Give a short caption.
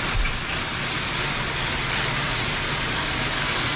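Hay bale elevator running steadily, a clattering chain conveyor over a constant low motor hum.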